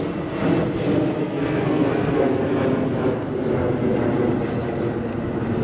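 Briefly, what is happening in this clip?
Steady rush of tyres and wind while riding a Segway Ninebot Max G2 electric scooter along a trail. A jet airplane passes overhead.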